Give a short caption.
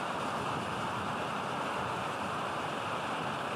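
Steady rushing outdoor background noise, even throughout.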